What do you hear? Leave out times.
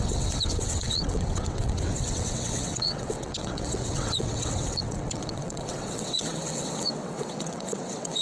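Small birds chirping.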